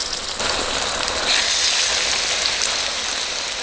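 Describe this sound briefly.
Sauce sizzling and bubbling in a hot metal wok.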